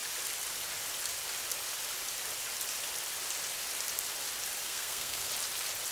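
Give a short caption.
Steady rain falling at a hut window: an even hiss with scattered faint ticks of single drops.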